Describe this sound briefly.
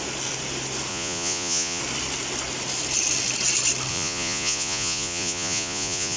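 Steady sizzling hiss of a paratha frying in oil in an aluminium pan over a wood fire.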